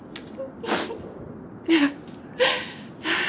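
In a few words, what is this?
breathing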